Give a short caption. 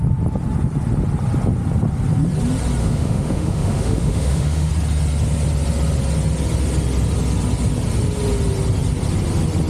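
Lamborghini Countach V12 engine running at steady revs.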